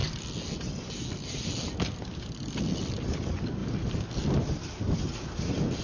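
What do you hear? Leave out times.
BMX bike being ridden: tyres rolling over paving and concrete, the rear hub freewheel ratcheting while coasting, with sharp knocks and landing impacts from tricks at several points.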